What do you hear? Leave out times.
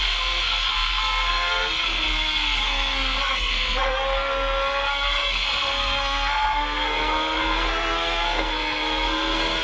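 Talex M2+ racing prototype's engine at full throttle.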